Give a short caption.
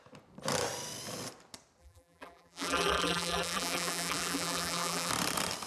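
Power drill running briefly.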